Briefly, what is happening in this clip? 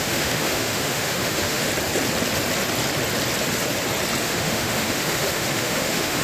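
Shallow rocky stream rushing steadily over stones and small rapids, an even, unbroken water noise.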